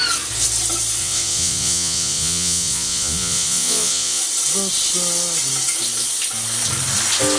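Shower being turned on at a chrome cross-handle valve: brief squeaks as it turns, then the spray running as a steady hiss.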